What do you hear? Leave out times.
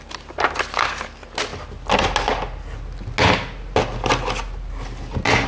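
Hands unpacking a speaker box: paper and tissue wrapping rustling and crinkling.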